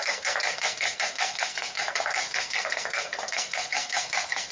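Facial mist pump spray bottle being pumped rapidly over the face: a fast run of short hissing spurts, about five a second, going on without a break.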